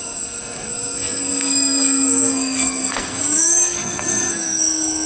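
Electric ducted fan of a 64 mm EDF RC flying wing whining steadily as the model flies overhead; the whine steps up in pitch about three and a half seconds in, just after a single sharp click.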